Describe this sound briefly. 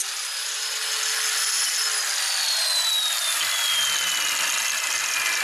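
Handheld electric angle grinder grinding the corners off a steel drawbar piece.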